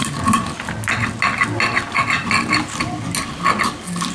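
Knife and fork scraping and clicking against a plate as bacon is cut, in quick, irregular strokes.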